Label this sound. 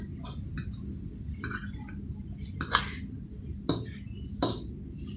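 fork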